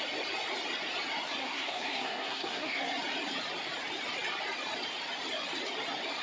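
Heavy rain falling steadily: an even, continuous hiss of drops on wet ground and leaves.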